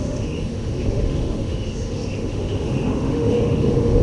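Small birds chirping and warbling in the background, many short calls, over a steady low rumble.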